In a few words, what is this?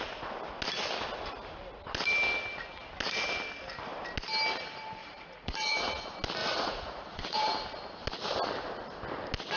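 gunshot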